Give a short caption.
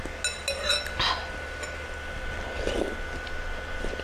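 Cutlery clinking against a ceramic bowl.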